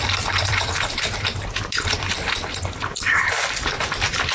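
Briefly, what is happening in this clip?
Close-miked eating: a person chewing udon noodles and a fried shrimp, wet crackly mouth sounds, with louder crunchy bites now and then.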